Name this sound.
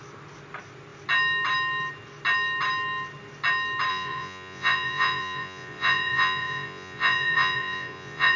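crossing bell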